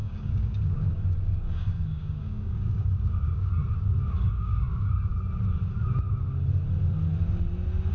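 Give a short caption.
2015 Subaru WRX STI's turbocharged 2.5-litre flat-four, fitted with a Cobb cold air intake, revving up hard and dropping back again and again through an autocross run, heard from inside the cabin. The tyres squeal briefly in several corners.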